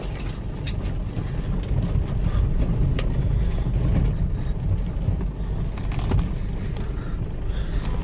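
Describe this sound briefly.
Ford Endeavour SUV crawling over a rough, rutted dirt track, heard inside the cabin: a steady low engine and road rumble with a few sharp knocks as the vehicle jolts over the bumps.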